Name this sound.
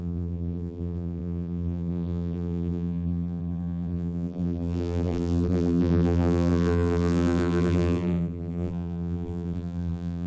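motorcycle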